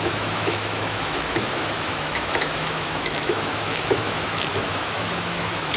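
Ratchet wrench clicking in short bursts, about once a second, as M8 bolts are screwed into the brake disc's threaded holes to force the disc off the hub. A steady hiss with a low hum sits underneath.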